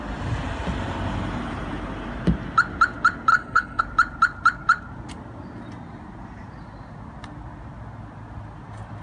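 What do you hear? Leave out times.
Clifford 330 X Series car alarm going off. First comes a burst of about nine quick chirps.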